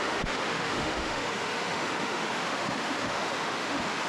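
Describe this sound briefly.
Steady rush of running water, like a stream flowing over rocks, with a few soft low thuds.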